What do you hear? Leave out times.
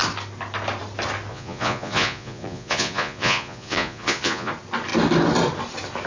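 Clear plastic carrier sheet of heat transfer vinyl crackling and crinkling as it is rubbed with a squeegee and peeled off a wood panel.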